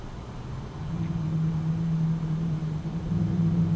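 A low, steady hum that starts about a second in over faint background noise.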